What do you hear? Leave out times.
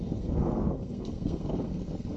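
Wind on the microphone: a steady low rumble that rises and falls a little in strength.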